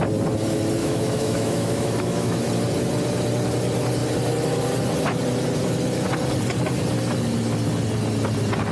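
BMW S1000RR's inline-four engine running at a steady cruising speed, its pitch nearly level, with a few short clicks over it.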